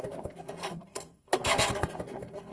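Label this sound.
pull-start engine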